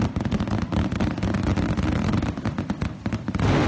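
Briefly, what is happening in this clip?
Fireworks going off close by: rapid, continuous crackling and popping from sparks bursting overhead.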